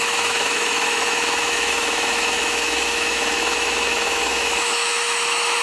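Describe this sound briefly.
Electric scroll saw running steadily, its blade stroking up and down, with a constant motor hum.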